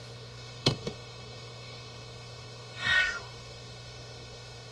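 A domestic cat meowing once, a short call about three seconds in, protesting at being bathed. A sharp knock comes about a second in.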